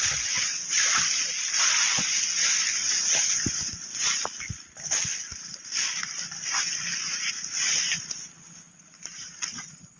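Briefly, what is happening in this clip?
Leaves and dry brush rustling and crackling against the camera and clothing as a person pushes through undergrowth on foot, with twigs and leaf litter crunching.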